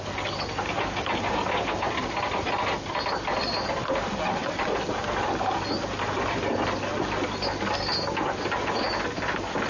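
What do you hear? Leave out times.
Fowler steam ploughing tackle at work: a continuous, irregular mechanical rattling and clicking, with a faint steady hum underneath.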